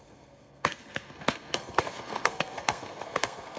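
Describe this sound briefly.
World Class Slimy, a 56-shot, 200-gram consumer fireworks cake, firing.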